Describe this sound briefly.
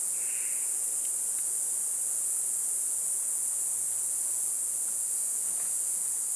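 Steady, high-pitched chorus of tropical forest insects.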